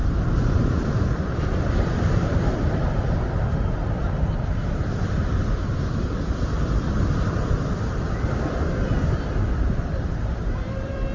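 Small sea waves breaking and washing up a pebble beach, a steady surf noise under a heavy low rumble of wind on the microphone. A wave swells louder near the end.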